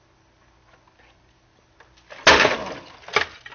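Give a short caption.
A loud crash of something hard breaking, with clattering pieces dying away.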